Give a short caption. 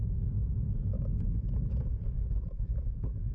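Wind buffeting the microphone of a camera on a moving road bike: a loud, steady low rumble.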